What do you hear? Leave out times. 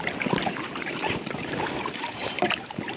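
Kayak paddling.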